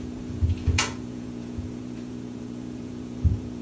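A cat's paws thumping softly on the floor of an acrylic bathtub as it spins after its own tail: a few low thumps, two close together within the first second and one near the end, with a sharp click about a second in. A steady low hum runs underneath.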